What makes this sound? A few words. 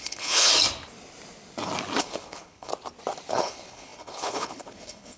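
file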